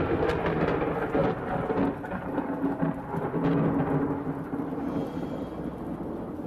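Loud thunder from a strong thunderstorm: a sudden crackling onset that breaks into a long low rumble, slowly fading over the last few seconds.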